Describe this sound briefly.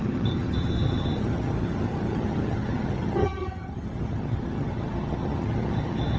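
Diesel train engine running close by, a steady low drone.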